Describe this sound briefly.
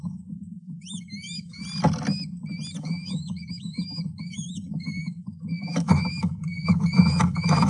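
American kestrels in a nest box.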